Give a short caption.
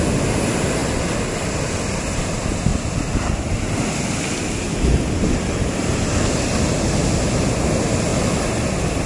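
Sea surf breaking on a flat rock shelf and washing over it in foam, a continuous rushing that swells louder as each larger wave comes in.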